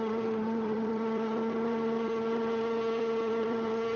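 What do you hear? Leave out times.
Tour boat's engine running steadily underway, a humming drone whose pitch creeps up slightly.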